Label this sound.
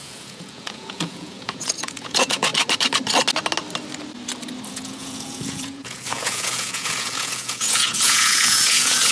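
concrete mix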